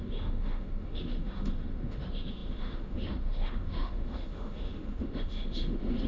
枋寮鄉, Pingtung County - In the train compartment
In the train compartment, Train news broadcast
Pingtung County, Fangliao Township, 中正大路32號, 16 March, ~10:00